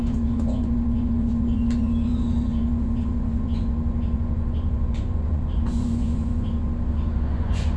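Cabin sound of a New Flyer XDE40 diesel-electric hybrid bus with a Cummins L9 engine: a steady low rumble under one steady hum, with a few light rattles. A short hiss comes at the very end.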